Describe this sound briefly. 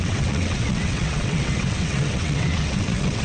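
Motorboat engine running steadily at low speed, a low hum.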